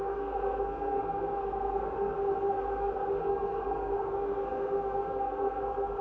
East Austin, Austin, TX, USA - Baseball Scoreboard Drone
Recorded with a pair of JfR c-series contact mics and a Marantz PMD661